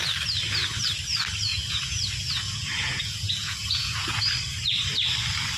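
Birds chirping: quick runs of short chirps that fall in pitch, busiest in the first two seconds and again near the end, over a steady low rumble, with a couple of sharp clicks.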